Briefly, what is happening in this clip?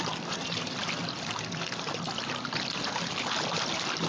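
A packed crowd of fish gaping at the water surface, their mouths sucking and slurping at air and water in a constant wet crackle of irregular pops.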